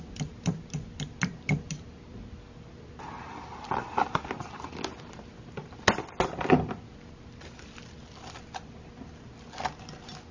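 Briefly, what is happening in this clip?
Eggs cracked against a glass bowl.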